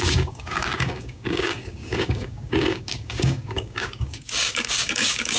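Close-up crunching and chewing of granola eaten with skyr yogurt, in irregular bites, with one sharp low knock about three and a half seconds in. Near the end the crunching gives way to a denser, even crackle.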